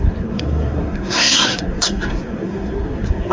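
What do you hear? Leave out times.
Plastic Lego bricks and plates being handled and pressed together: irregular sharp clicks and snaps, with a couple of brief scraping rustles of pieces, over a faint steady hum.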